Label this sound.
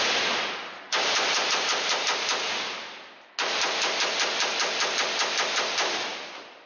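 rifle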